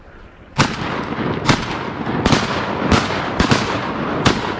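Shotgun volley: about seven sharp shots over roughly four seconds, two of them almost together, so more than one gun is firing. Each report rings on into the next.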